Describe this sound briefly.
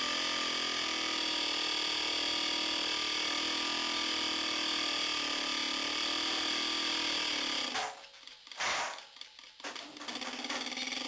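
Bulkon hermetic refrigerant compressor, opened up and running dry with no oil as it is run to destruction: a loud, steady mechanical hum.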